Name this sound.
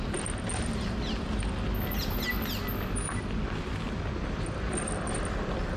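bicycle ride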